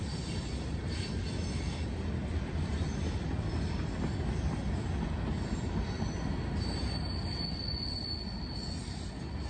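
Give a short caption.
Loaded freight cars rolling past on a curve: a steady rumble and clatter of steel wheels on the rails, with high wheel squeals from the flanges.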